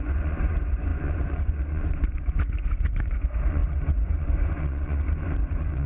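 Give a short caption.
Loud, steady wind buffeting on a GoPro's microphone from a fast road-bike descent, a deep rumble with a muffled hiss above it.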